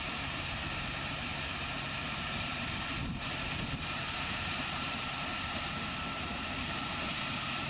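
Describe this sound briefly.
Small crawler rice combine harvester running steadily as it cuts rice, its engine droning throughout.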